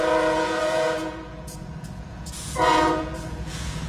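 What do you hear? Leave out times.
Train air horn sounding a chord of several tones over the low rumble of the passing train.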